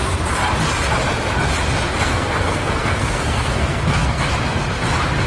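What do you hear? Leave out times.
Cars of a mixed freight train rolling past: the steady rumble of steel wheels on the rails, with occasional faint clicks over the rail joints.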